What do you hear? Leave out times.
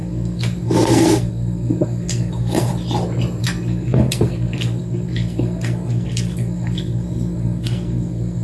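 Close-up eating sounds of a person eating fish by hand.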